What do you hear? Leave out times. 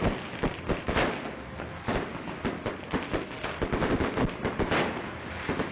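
Fireworks going off in a dense, loud barrage.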